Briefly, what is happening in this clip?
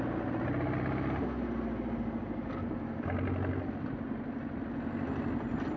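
Hürlimann tractor's diesel engine running as the tractor drives.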